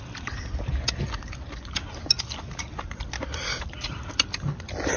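Irregular light clicks and clinks of kitchen utensils, scattered unevenly over a low background hum.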